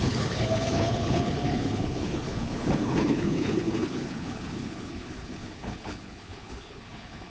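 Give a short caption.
Two Nishitetsu two-car electric local trains, one after the other.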